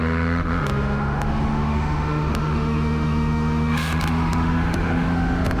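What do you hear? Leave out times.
Yamaha MT-07's parallel-twin engine pulling hard under acceleration.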